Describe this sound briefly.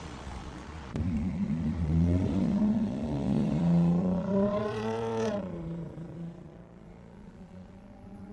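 Car engines accelerating past on the road. First a Dodge Magnum wagon pulls away.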